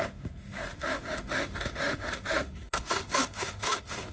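Bow saw cutting through a bamboo pole in quick back-and-forth rasping strokes, about three to four a second, with a short break about three seconds in.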